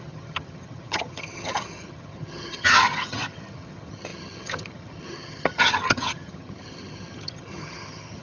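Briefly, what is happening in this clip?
A metal ladle scraping and knocking inside a cast-iron Dutch oven as beans are scooped out and served into a bowl.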